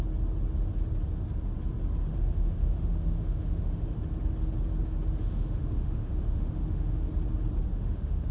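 Steady low engine rumble with a faint hum, heard from inside a car's cabin through the window glass.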